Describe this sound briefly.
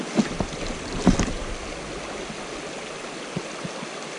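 Running river water with scattered sharp knocks and splashes.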